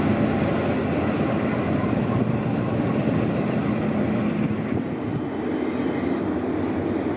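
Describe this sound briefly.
Long intermodal freight train rolling past: a steady rumble of steel wheels on the rails.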